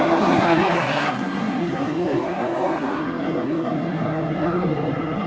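Pro Truck race trucks' engines running hard at racing speed, several at once, loudest in the first second or so as the pack passes, then easing a little as they pull away.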